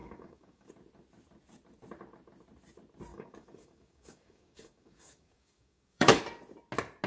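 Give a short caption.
Soft rubbing and patting of bread dough being shaped by hand.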